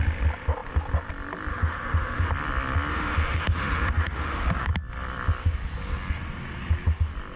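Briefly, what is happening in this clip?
KTM 250 SX-F four-stroke single-cylinder motocross engine under racing load, revving up and backing off again and again as the throttle is opened and chopped.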